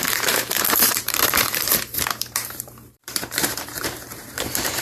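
Plastic snack-chip bags crinkling as they are handled: dense crackling for about two seconds, then a brief gap a little after three seconds, then fainter, sparser crinkles.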